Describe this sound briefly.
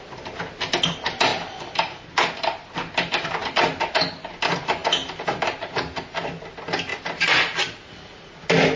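Irregular small clicks and taps of a screwdriver and loose metal screws being handled on a wooden desk beside a microwave's sheet-metal case.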